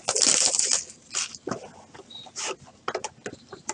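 Topps trading card box being torn open and its wrapped packs handled: a rustling tear in the first second, then scattered crinkles and taps of packaging.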